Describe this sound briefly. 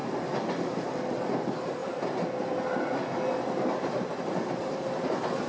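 Yoro Railway electric train running along the track, heard from inside the rear cab: a steady rumble of wheels on rail, with the clack of rail joints passing under the wheels.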